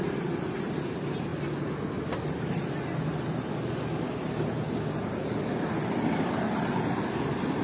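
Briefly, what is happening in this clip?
Motorcycle engine running while riding along a road, with road and traffic noise.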